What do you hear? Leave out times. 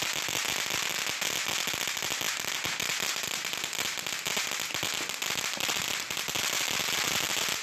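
Fire Dancer fountain firework spraying sparks with a steady, dense crackle.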